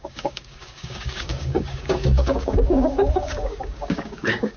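A game chicken clucking, a wavering run of calls from about two seconds in lasting over a second, with scattered knocks and a low rumble from the camera being handled.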